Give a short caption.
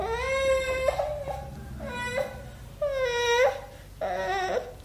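Toddler crying and whining, a run of drawn-out, high-pitched wails with short breaks between them, about six in all.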